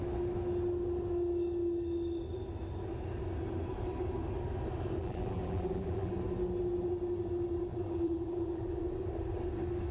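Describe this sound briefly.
Covered hopper cars of a freight train rolling past close by: a steady rumble of steel wheels on rail, with a wavering squeal from the wheels all the way through.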